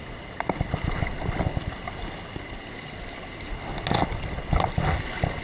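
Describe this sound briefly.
Kayak paddle blades dipping and splashing at irregular strokes over the steady rush and lap of river water around the kayak's hull.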